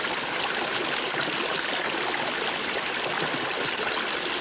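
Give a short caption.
Small mountain brook spilling in a little cascade over a rock step into a shallow pool: a steady babbling rush of water.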